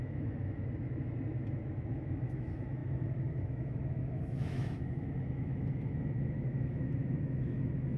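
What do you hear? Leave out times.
Steady low hum inside a parked 2016 car's cabin.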